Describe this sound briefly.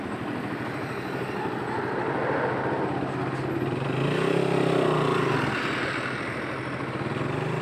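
Small motorcycle engine running under way, its pitch rising and falling several times with the throttle, over a steady rush of road and wind noise.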